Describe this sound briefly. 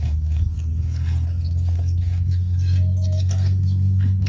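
Metal hoe blade scraping and knocking into dry soil while filling in around a planted palm seedling, in many short irregular strokes. A steady low hum runs underneath, with a few bird chirps.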